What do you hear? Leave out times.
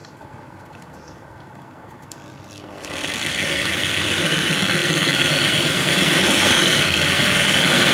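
Electric drill running a titanium-coated HSS step drill bit through sheet metal to enlarge a hole: a steady motor whine mixed with the scraping of the bit cutting the metal.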